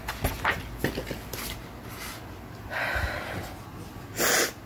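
A woman crying quietly between words: a few light clicks in the first second and a half, a long breath out about three seconds in, and a sharp sniff about four and a half seconds in, the loudest sound.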